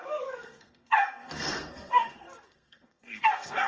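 Dogs barking: a string of short barks, roughly a second apart.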